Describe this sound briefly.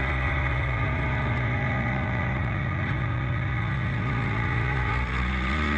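Racing motorcycle engine running hard, recorded from an onboard tail-mounted camera with wind rushing over the microphone.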